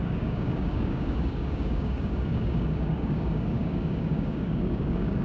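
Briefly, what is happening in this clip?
Car wash dryer blowers running with a steady rush of air and a low rumble, heard from inside the car as it leaves the wash tunnel.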